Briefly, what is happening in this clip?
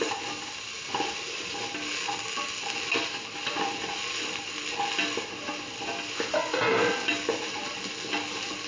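Beetroot cubes, shallots and red chillies being stirred and sautéed in oil in a stainless steel pan: a steady sizzle with frequent sharp scrapes and clicks of the utensil against the metal.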